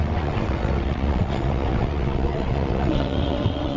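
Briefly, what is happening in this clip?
A car driving on a road, heard from inside the cabin: engine drone and road noise.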